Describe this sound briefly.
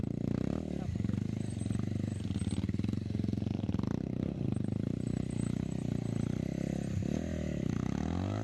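Motorcycle engine running throughout, its pitch rising and falling as the throttle is worked.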